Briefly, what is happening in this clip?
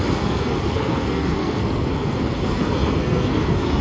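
Ocean surf breaking on a sandy beach: a steady rush of waves, heaviest in the low end.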